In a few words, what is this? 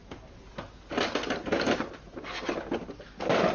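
handling noise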